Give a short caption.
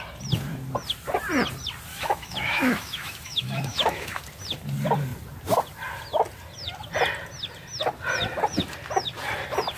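Chickens clucking, with many quick, high, falling chirps repeating throughout and scattered light clicks and rustles.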